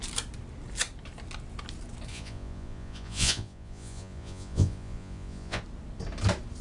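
Scattered crisp rustles and taps of paper and Tyvek tape being handled and pressed down by hand, as squares of tape are laid onto a paper kite pocket; the loudest tap comes about three and a half seconds in.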